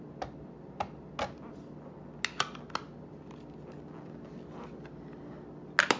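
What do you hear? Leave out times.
Plastic ink pad dabbed against clear rubber-free stamps.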